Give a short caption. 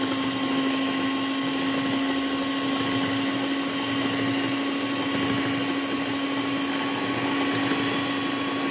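Philips 400 W electric hand mixer running at a steady speed, its twin wire beaters whisking eggs and sugar in a glass bowl: an even motor hum throughout.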